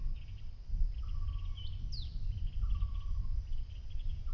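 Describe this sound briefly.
Insects trilling with a steady high tone, the sound shifting at a couple of cuts.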